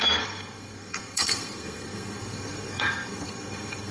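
Metal spoon clinking against a glass bowl while mixing cornflour into raw chicken pieces. There is a cluster of ringing clinks at the start, a few light taps after about a second, and one more ringing clink about two and a half seconds in.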